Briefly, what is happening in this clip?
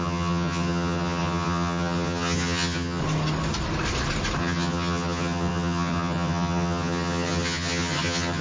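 Opel Kadett rally car's four-cylinder engine at hard throttle, heard from inside the cabin, its pitch climbing and dropping back again and again as the driver shifts and lifts. Gravel rattles and knocks against the underbody throughout, with clusters of sharper hits.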